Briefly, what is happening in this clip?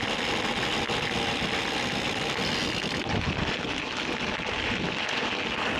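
Mountain bike tyres rolling fast over a gravel forest track: a steady crunching hiss with scattered small sharp clicks.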